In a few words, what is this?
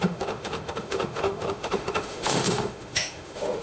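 heat gun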